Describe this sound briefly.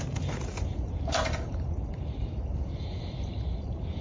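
A crunch in the snow.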